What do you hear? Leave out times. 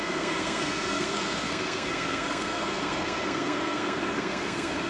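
Boeing 747-400 freighter's jet engines running on the ground: a steady whine made of several tones over a roar.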